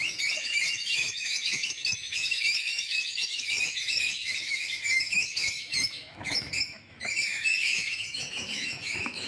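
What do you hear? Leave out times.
A roomful of lovebirds in breeding cages chattering, a dense, continuous mass of shrill chirps.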